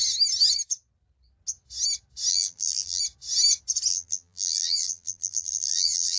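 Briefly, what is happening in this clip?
Olive-backed sunbird (sogok ontong) calls played as a lure recording.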